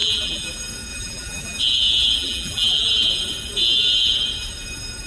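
Fire alarm sounder going off while the hangar's high-expansion foam system discharges: a high-pitched alarm tone in groups of three pulses about a second each, with a pause of about a second between groups. Faint voices underneath.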